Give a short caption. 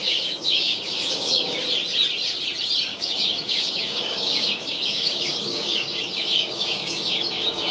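Flock of sparrows chirping.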